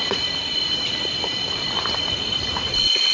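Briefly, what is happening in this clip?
Insects buzzing steadily at a high pitch.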